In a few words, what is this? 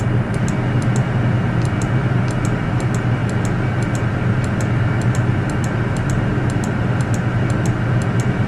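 clicking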